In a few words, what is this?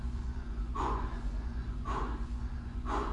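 breathing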